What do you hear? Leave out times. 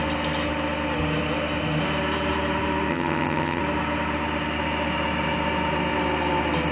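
Wrecker tow truck's engine running steadily while its winch cable pulls a pickup truck out of a creek, a constant hum with a few steady tones.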